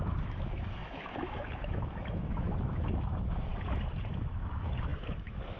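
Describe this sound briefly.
Wind buffeting the microphone over rushing river water.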